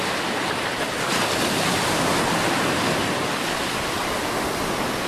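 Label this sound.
surf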